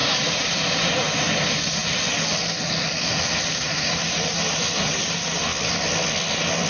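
Turboprop engines of a small high-wing propeller plane running steadily as it taxis, a constant hissing whine over a low steady hum.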